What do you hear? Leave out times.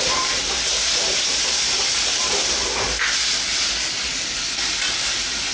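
Sliced pork sizzling in a hot carbon-steel wok.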